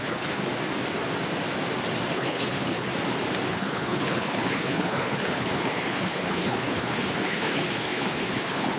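Heavy downpour: a steady, dense hiss of rain falling on pavement and lawn.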